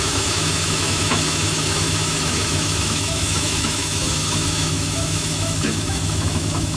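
Food sizzling in a hot frying pan: a loud, steady hiss that eases a little toward the end.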